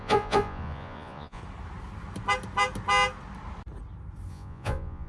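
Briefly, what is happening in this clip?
Horns of many different cars, one after another, each sounded by pressing the steering-wheel horn pad, mostly in one to three short toots.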